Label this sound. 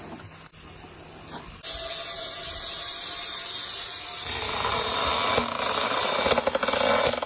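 tyre air release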